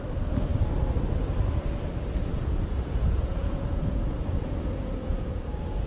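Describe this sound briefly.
Airflow buffeting the microphone in flight under a paraglider, a steady rumbling wind noise.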